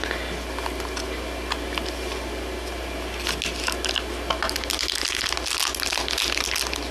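Small plastic toy backpack clicking open, then the crinkly plastic wrapper inside being torn and crumpled, a dense burst of crinkling from about three seconds in that lasts about four seconds.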